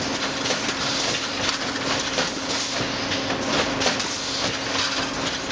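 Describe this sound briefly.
Ideal GA 400 1600 automatic cable tray welding line running, a continuous rapid mechanical clatter of many small knocks with a steady hum underneath.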